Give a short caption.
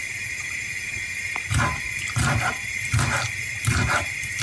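Kitchen knife chopping raw shrimp on a wooden cutting board.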